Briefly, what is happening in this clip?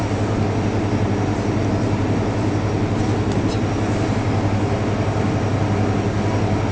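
Steady low mechanical hum with a constant drone, unchanging throughout.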